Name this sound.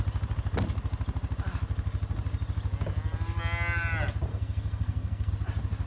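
cattle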